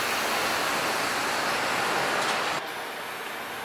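Metro train running, a steady loud rushing noise that cuts off suddenly near the end to a quieter background hum.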